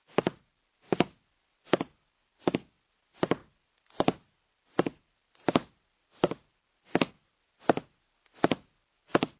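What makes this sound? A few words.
knock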